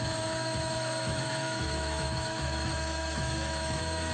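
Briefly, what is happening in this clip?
Hamilton Beach electric coffee grinder running on its timed cycle, grinding coffee beans with a steady high whine.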